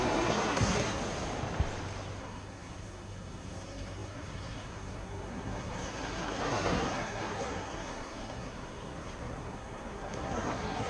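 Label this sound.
waves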